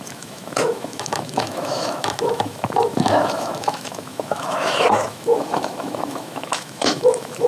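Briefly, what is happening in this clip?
Close-up eating sounds: chewing and lip smacking of rice and dal eaten by hand, with irregular sharp clicks and occasional crunches.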